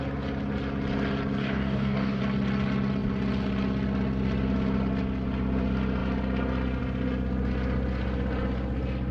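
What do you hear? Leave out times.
Focke-Wulf Fw 44 J Stieglitz biplane's seven-cylinder Siemens-Halske Sh 14 radial engine and propeller droning steadily in flight.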